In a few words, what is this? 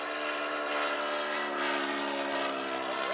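model airplane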